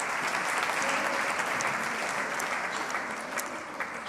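Congregation applauding, the clapping slowly dying away toward the end.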